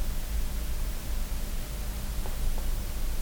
fröndenberg, niederheide, garage of family harms
third recording of the sound and light installation of finnbogi petursson in the garage of the family harms - here interrupted by spontaneous laughter of the families son.
9 April 2010, ~17:00